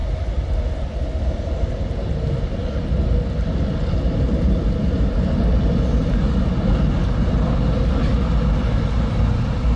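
A tram running on street track: a steady low rumble with a faint steady whine, growing louder to a peak about two-thirds through, then easing a little.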